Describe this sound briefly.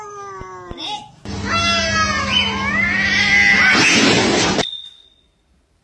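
Domestic cat yowling: a drawn-out cry falling in pitch.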